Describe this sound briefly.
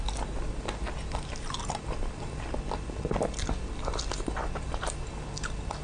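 Close-miked chewing and crunching of food, with irregular crisp clicks throughout.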